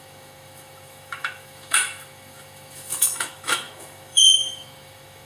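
Light metal clicks and knocks of a thin steel reinforcing bar being handled in a homemade steel rebar bender, then one bright ringing metal clink about four seconds in, the loudest sound. A faint steady hum lies underneath.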